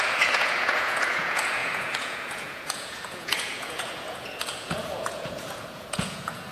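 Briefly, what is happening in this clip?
Table tennis rally: the plastic ball ticking sharply off the rackets and the table in quick, uneven succession.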